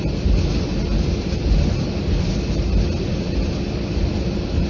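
Jet airliner's engines running, heard from inside the passenger cabin as a steady rushing hiss over a low rumble with a faint steady hum.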